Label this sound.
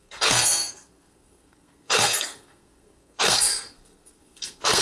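airsoft rifle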